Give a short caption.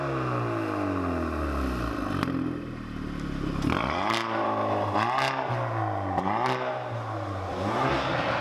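Hyundai i30 N Performance's 2.0-litre turbocharged four-cylinder revved while standing still, heard from its exhaust with the petrol particulate filter replaced by a dummy pipe.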